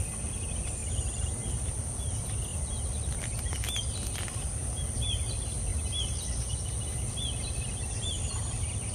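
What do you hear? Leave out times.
Outdoor garden ambience.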